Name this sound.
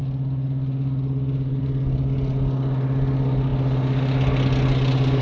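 armored vehicle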